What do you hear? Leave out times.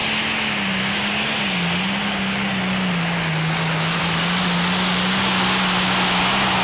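Turbocharged diesel engine of a John Deere limited pro stock pulling tractor running at full power while it hauls the weight sled, with a dense, loud exhaust-and-turbo roar.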